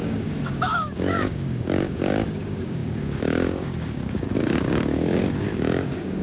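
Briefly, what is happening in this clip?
Sport quad and dirt bike engines running and revving together on a group street ride, the nearest a Honda TRX400 quad.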